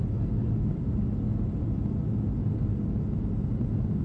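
Steady, loud low rumble of a Boeing 737-500's cabin on approach with flaps extended: its CFM56 turbofan engines and the airflow over the wing, heard from a window seat.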